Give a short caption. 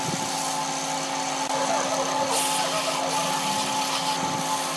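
Electric wood lathe running steadily, a hum of several constant tones.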